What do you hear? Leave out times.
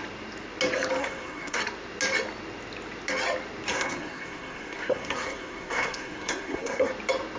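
Metal spoon stirring thick creamy mushroom soup in a saucepan, scraping and clinking against the pan in an irregular run of knocks.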